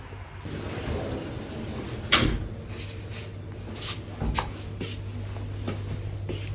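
A few sharp knocks and clatters at a tiled entryway, the loudest about two seconds in: footwear and a wooden shoe cabinet being handled while getting ready to go out, over a low steady hum.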